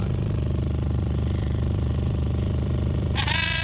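A single 15-inch Massive Audio Hippo subwoofer in a ported box, played very loud and heard from inside the car: a steady, held deep bass note that fills the cabin. A brief high-pitched sound with overtones cuts in near the end.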